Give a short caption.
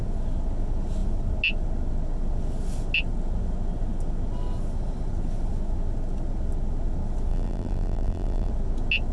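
Steady low rumble of a car idling in city traffic, heard from inside the car. Five short, high chirps cut through it.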